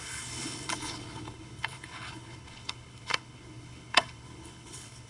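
About five light, scattered clicks and taps of small metal lock pins and parts being handled at a workbench, the sharpest a little past four seconds in.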